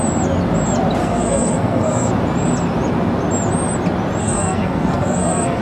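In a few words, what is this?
bird chicks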